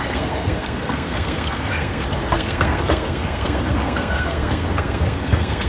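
Busy underground metro station ambience: a steady hubbub of many distant voices over a low rumble, with scattered light clicks and knocks.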